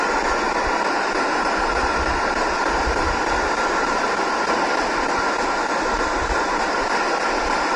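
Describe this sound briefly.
A steady, loud hiss with a constant high-pitched tone running through it, unchanging throughout.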